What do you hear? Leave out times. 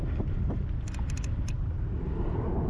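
Wind buffeting the body-mounted camera's microphone as a steady low rumble.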